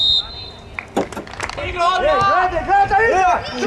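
One short steady blast of a referee's whistle, then men's voices rising into excited shouting, with cries of "šut!" (shoot!) near the end as an attack closes on goal.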